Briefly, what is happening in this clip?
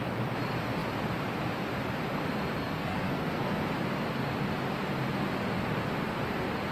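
Steady, even rushing noise of a metro station platform with a train standing at it, with no distinct events standing out.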